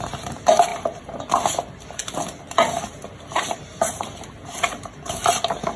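Metal spoon clinking and scraping against a stainless steel vessel while tossing raw potato sticks in cornflour, in repeated, irregular strokes about every half second to a second.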